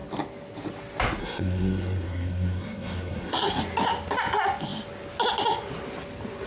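A baby laughing in short bursts, one bout about three seconds in and another about five seconds in. A single sharp knock comes near a second in.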